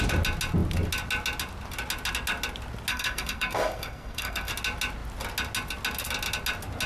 Piatkowo district, Marysienki alotments - rain drum roll
rain drops going down and hitting the bottom of the drainpipe after heavy storm. owner of the place rummaging in the garage.
województwo wielkopolskie, Polska, European Union, 10 May